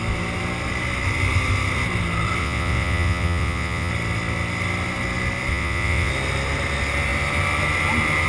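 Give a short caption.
Racing kart's engine heard from on board the kart at racing speed, its revs dropping and climbing again several times through the corners, with a steady high whine and rushing air noise over it.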